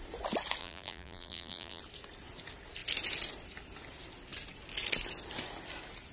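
A steady high-pitched insect drone, with two short rustling, scraping noises about two and a half and four and a half seconds in as a hooked fish is landed on the muddy bank. The second noise is the louder.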